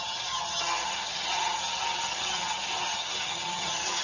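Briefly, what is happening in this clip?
Electric angle grinder with a sanding disc running against a wooden knife handle, its motor whine wavering up and down in pitch as it is pressed on and eased off.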